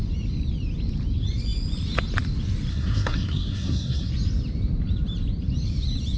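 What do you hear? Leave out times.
Small birds chirping and twittering continuously over a steady low outdoor rumble.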